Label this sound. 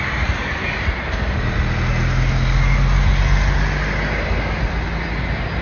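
jet engine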